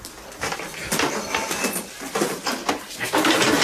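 Two men fighting on a floor among chairs and tables, heard as irregular scuffles and knocks mixed with strained grunts and heavy breathing.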